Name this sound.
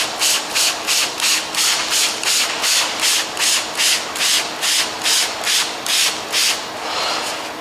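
spray bottle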